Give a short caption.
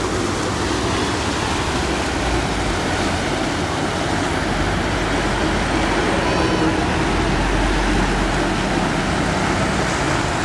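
Rain-swollen river in flood, fast muddy water rushing steadily over the shallows.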